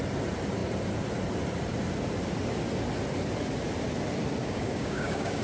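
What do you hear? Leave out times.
Steady rushing wind noise on the microphone, even in level throughout.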